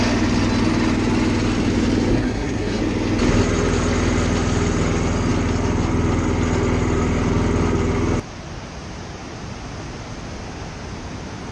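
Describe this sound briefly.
A small boat engine driving a wooden river ferry runs steadily and loudly.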